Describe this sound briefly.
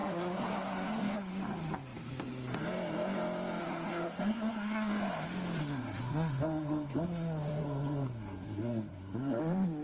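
Rally car engines revving hard through corners, one car after another. The pitch climbs and drops again and again as the drivers shift gears and come off and back on the throttle.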